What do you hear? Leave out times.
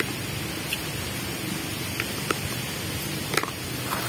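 Steady rushing of a flowing river, with a dozen or so small sharp clicks scattered through it.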